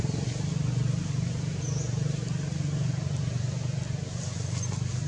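A motor vehicle engine running steadily, a low, even hum.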